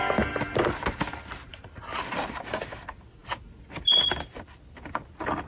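Clear plastic refill packaging and boxed items handled by hand: scattered light rustles, taps and clicks, with one brief high ping about three and a half seconds in.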